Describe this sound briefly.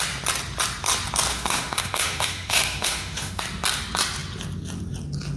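Himalayan marmot chewing a piece of cake close to the microphone.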